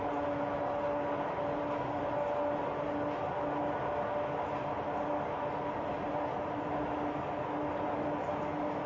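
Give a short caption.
ER2K electric multiple unit heard from inside the passenger car while running. There is a steady rumble and hum, and a whining tone in it rises slowly in pitch.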